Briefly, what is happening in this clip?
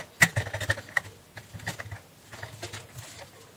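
Irregular clicks, taps and rattles of an insect killer's wire grid cage and plastic housing being handled and taken apart.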